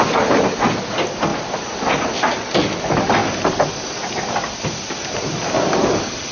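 Small steam tank locomotive moving slowly past with a rake of goods wagons: a steady hiss of steam, with irregular clanks and clicks from wheels and wagons on the track that thin out in the second half.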